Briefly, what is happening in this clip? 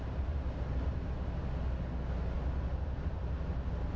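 Inside the cabin of a 1985 BMW 635CSi slowing down from about 215 km/h: heavy, steady wind and road noise over its straight-six engine, whose revs are falling.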